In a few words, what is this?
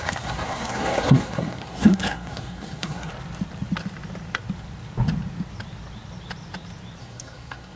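rustling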